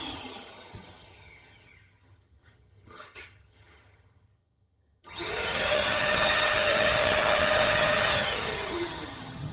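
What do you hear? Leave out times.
Timer-switched electric pump pushing table tennis balls up a PVC return pipe.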